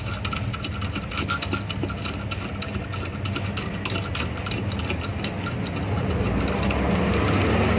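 Light metallic ticks and scrapes of a small nut and washer being turned by hand on the thermostat screw of an electric clothes iron, tightening the thermostat strip to set it. A low steady hum grows louder in the second half.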